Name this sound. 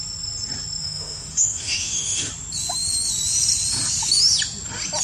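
insects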